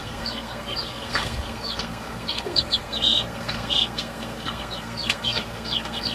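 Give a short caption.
A brooder full of chicks peeping continuously, many short high falling peeps overlapping. A few knocks sound as a galvanized metal feeder is handled and set down.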